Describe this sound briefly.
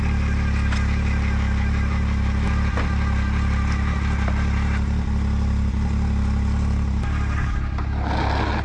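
An engine running steadily at idle, with an unchanging hum and no revs.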